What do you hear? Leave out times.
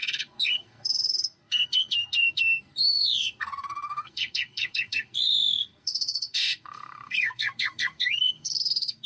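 Asian pied starling (jalak suren) chattering nonstop in a loud, varied run of whistles, rising and falling slurs, clicks and rapid trills.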